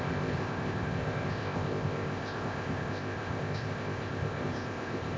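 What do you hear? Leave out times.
Window-type air conditioner running: a steady low hum with fan noise and a few faint steady higher tones.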